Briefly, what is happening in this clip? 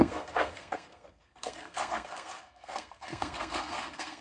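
A kitten digging and scratching in cat litter, the granules rustling and scraping in repeated bouts with short pauses between.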